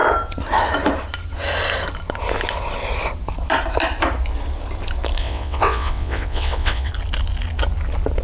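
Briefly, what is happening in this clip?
Close-up chewing and wet mouth sounds of a person eating chicken, with small clicks and smacks throughout.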